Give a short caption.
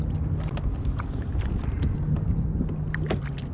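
Wind rumbling on the microphone, with water splashing as a hooked snook thrashes beside the kayak and is grabbed and lifted out by hand.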